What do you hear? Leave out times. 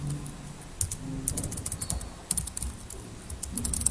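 Typing on a computer keyboard: irregular runs of quick key clicks.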